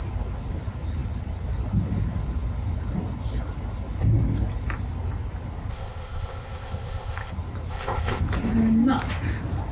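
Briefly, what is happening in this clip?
A steady, faint high-pitched whine or trill.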